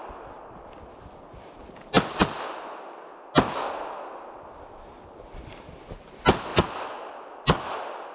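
Six rifle shots: a quick pair about two seconds in, a single shot, another quick pair, then one more. Each shot is followed by a long echo that dies away.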